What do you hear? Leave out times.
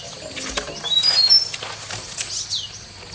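Bird calls.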